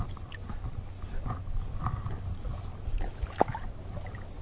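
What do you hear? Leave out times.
Shallow seawater lapping and sloshing at the water surface.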